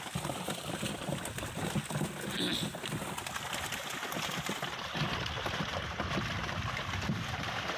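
A packed school of torpedo scad thrashing at the surface inside a fish-corral net, a dense, continuous run of irregular splashes. A brief high squeak comes about two seconds in.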